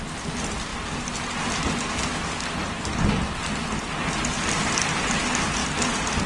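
Steady rain falling, with a constant deep rumble underneath.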